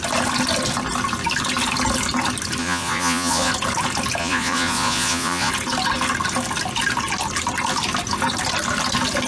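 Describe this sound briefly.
Kitchen faucet running a thin, steady stream over an egg and hands and splashing into the sink while the egg is peeled under the water.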